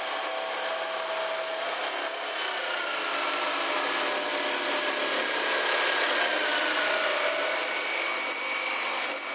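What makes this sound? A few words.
jigsaw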